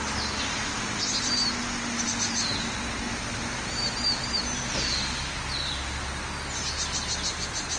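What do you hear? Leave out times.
Outdoor ambience of insects chirring in repeated runs of fast high pulses, with a few short bird chirps and a steady low rumble underneath.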